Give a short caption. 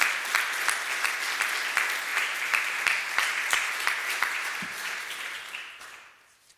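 Audience applauding.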